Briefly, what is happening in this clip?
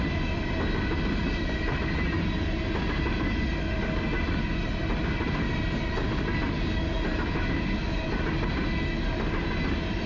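Empty ore cars of a freight train rolling past: a steady rumble of steel wheels on rail with a faint, regular clickety-clack.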